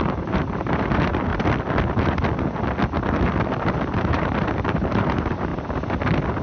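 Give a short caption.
Wind buffeting the microphone at a moving train's open window, in loud uneven gusts over the steady running noise of the train.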